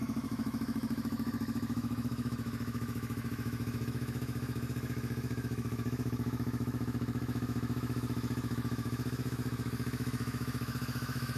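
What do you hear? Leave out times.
Kawasaki Z650RS parallel-twin engine, fitted with an IXIL RC aftermarket exhaust, idling steadily just after being started.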